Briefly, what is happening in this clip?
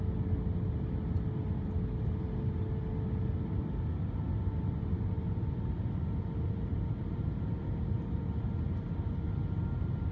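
Airbus A320 cabin noise on final approach with the flaps extended, heard from a seat over the wing: a steady rumble of engines and airflow.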